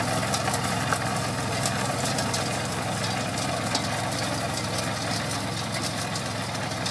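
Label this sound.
walk-behind tractor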